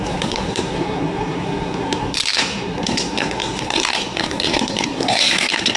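Foil wrapper of a Pokémon trading-card booster pack crinkling and crackling as it is torn open by hand, with a louder burst about two and a half seconds in.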